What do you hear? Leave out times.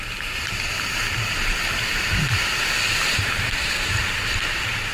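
Rushing river whitewater heard from a paddle raft: a steady hiss of rapids, with scattered sharp ticks and an irregular low rumble.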